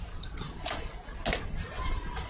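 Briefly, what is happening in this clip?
Computer mouse and keyboard clicking at an irregular pace, single clicks and short runs of them, over a low steady hum.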